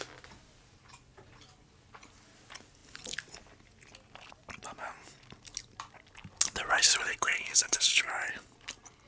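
Close-miked eating sounds: chewing with wet mouth clicks and smacks, and a metal spoon scooping rice in a plastic tray. About six seconds in, a louder wavering sound lasts about two seconds.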